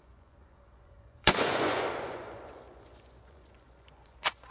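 A single shot from a Norwegian Krag-Jørgensen 1912 carbine in 6.5x55, its report echoing and dying away over about a second and a half. About three seconds later come two quick sharp metallic clicks as the Krag's bolt is worked.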